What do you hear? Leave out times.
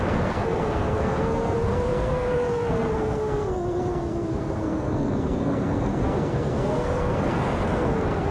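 FPV quadcopter's Emax 2207 2400 Kv brushless motors and propellers whining in flight, recorded by the onboard camera. The pitch rises and falls with the throttle, over a low rumble of wind on the microphone.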